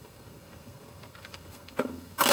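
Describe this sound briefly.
BSR record changer in a Weltron 2007 going through its change cycle: a series of separate mechanical clicks and clunks as the tonearm lifts and swings clear.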